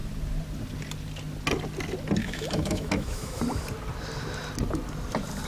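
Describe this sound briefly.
Water splashing and lapping at the side of a fishing boat as a bucktail lure is swept through a figure eight beside the hull, over a steady low hum.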